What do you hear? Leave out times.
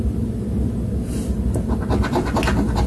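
A coin scratching the coating off a paper scratch-off lottery ticket, in four bursts of quick back-and-forth strokes with short pauses between.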